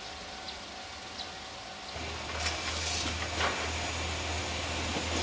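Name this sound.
train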